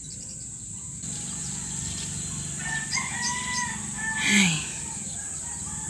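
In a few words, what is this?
rooster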